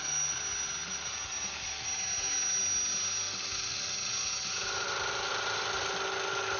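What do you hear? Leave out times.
An engine running steadily with a high whine.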